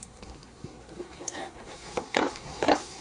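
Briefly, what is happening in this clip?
Close-up eating sounds of Andong jjimdak with glass noodles: slurping and chewing, with irregular wet mouth clicks and smacks.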